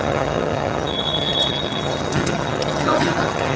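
Background din of a large arena hall at a wrestling tournament, with a few dull thuds of wrestlers' feet and bodies on the mat in the second half. A high steady tone sounds briefly a little over half a second in.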